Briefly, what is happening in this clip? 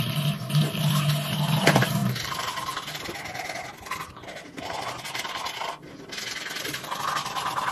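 Teeth being brushed with a manual toothbrush: wet scrubbing strokes.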